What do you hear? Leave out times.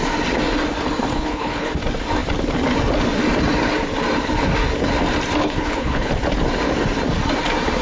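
Mountain bike rolling down a dirt singletrack trail: steady tyre noise and chain and frame rattle, with many small knocks as the bike goes over roots and rocks.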